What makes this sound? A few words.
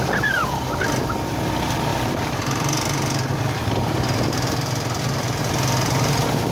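ATV engine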